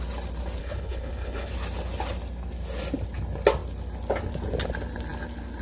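An egg frying in butter in a nonstick pan, a quiet steady sizzle and crackle, with a few sharp clicks about halfway through.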